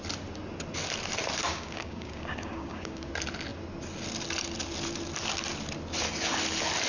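Thin plastic crinkling and rustling in irregular bursts as a hand rummages through a plastic bag of packaged stationery, loudest near the end.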